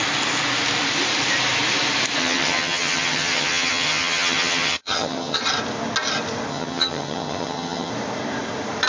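A steady dense hiss for about the first half stops abruptly. It gives way to meat sizzling on a large flat iron griddle (tawa), with a metal spatula scraping and clinking against the iron. The clinks come thicker near the end.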